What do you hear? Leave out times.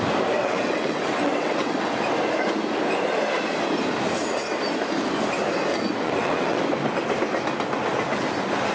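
Freight train's intermodal cars, trailers on flatcars, rolling past at close range: a steady loud rolling noise of steel wheels on the rails.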